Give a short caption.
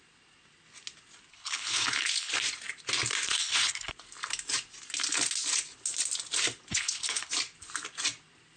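Hands squeezing, kneading and stretching a large mass of glossy slime: dense, sticky crackling and popping.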